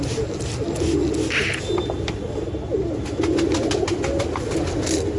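Domestic pigeons cooing, several low warbling coos overlapping without a break, with a run of light clicks a little after the middle.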